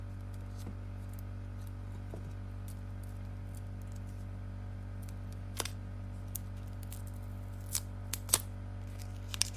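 Scattered light clicks and ticks from handling a stainless-steel Apple Watch with a metal link bracelet while its protective plastic film is peeled off. A quick cluster of clicks comes near the end, over a steady low hum.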